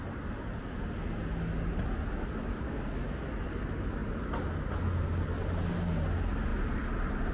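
City road traffic: cars driving past a junction, with tyre noise and engine rumble, the low rumble growing louder about halfway through.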